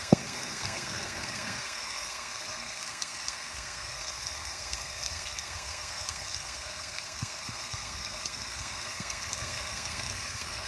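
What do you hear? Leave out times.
Water pouring and splashing steadily over a gas grill, streaming off the lid and control panel.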